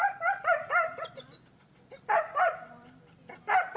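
German Shepherd barking in high, sharp barks: a fast run of about five a second, then after a pause of about a second two short clusters of barks.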